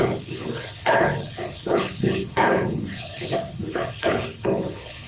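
Wooden spatula stirring and scraping brinjal pieces around a stainless steel kadai in uneven strokes, over a light sizzle of oil as turmeric and sambar powder are sautéed with the brinjal.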